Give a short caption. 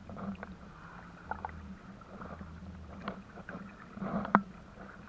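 River water sloshing and lapping right at the microphone as the camera rides the surface beside a plastic-bottle net float in a fast current, with scattered small splashes.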